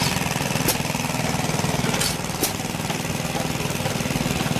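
Small scale-model hopper-cooled gas engine running with a rapid, even exhaust beat, with a few sharp clicks over it.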